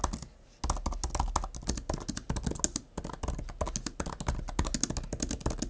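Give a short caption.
Fast typing on an Apple Magic Keyboard for iPad Pro: dense runs of key clicks in bursts.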